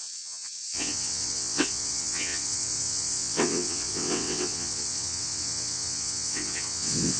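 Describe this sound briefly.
Steady high-pitched chorus of insects.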